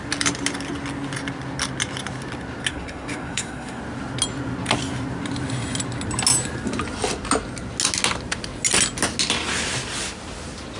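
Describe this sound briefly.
Irregular small metallic clicks and clinks from an Abu Garcia Ambassadeur 1500C baitcasting reel being handled.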